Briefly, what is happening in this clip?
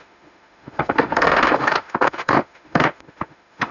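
Steel bar clamps and wooden pieces being handled on a wooden workbench during a glue-up: irregular clacks, knocks and scrapes as clamps are slid into place and tightened.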